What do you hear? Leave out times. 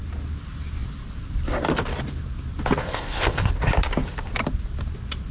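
Plastic car door trim panel being handled and pressed onto the metal door: irregular clicks, knocks and rattles as it is pushed and seated.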